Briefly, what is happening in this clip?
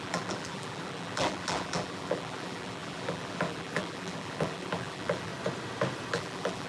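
Red silicone spatula chopping and stirring ground beef and sausage in a nonstick skillet, knocking against the pan.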